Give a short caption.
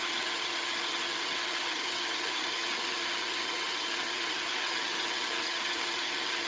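Ninja blender motor running at speed, churning a liquid pumpkin custard mix with a loud, steady whine and whoosh.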